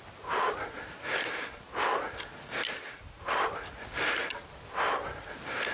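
A man breathing hard and fast from exertion, one breath about every three quarters of a second, with two brief clicks among the breaths.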